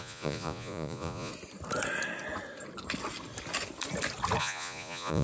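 Water splashing and trickling as freshly gutted trout are rinsed by hand in the shallows, with a couple of sharp knocks and a louder low thump near the end.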